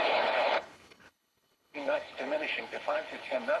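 Capello NOAA weather radio's speaker giving a steady static hiss on an empty channel (162.475 MHz). The hiss cuts off under a second in, and after about a second of silence a weak weather broadcast voice comes through the speaker once the radio is tuned to 162.500 MHz.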